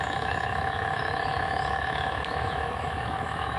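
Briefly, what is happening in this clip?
Steady hum of a distant engine.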